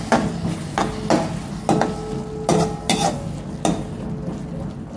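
Steel spatula knocking and scraping against a metal kadai while stirring a wet onion-tomato masala, about seven sharp clinks over the first four seconds, with a faint sizzle of the masala cooking.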